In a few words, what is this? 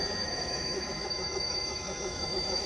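RC car motor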